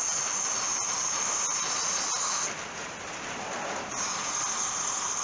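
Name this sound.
aerosol spray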